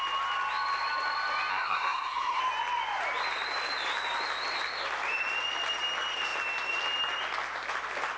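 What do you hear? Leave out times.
An audience in a hall clapping and cheering, starting at once and holding steady, with several high, drawn-out whistles over the applause.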